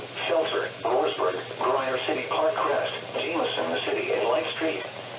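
Speech only: the NOAA Weather Radio broadcast voice reading a severe thunderstorm warning, heard through a weather radio's speaker.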